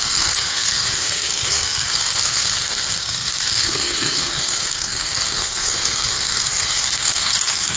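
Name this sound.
frying pan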